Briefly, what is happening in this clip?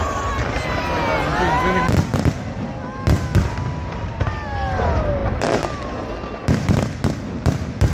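Fireworks display.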